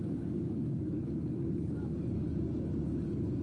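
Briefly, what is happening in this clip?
Steady low-pitched drone inside a Boeing 737-800's cabin in the climb after takeoff: its CFM56-7B turbofans at climb power and air rushing past the fuselage.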